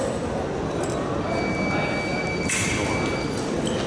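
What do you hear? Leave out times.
Large sports-hall ambience with background voices, scattered sharp clicks and several brief high ringing tones.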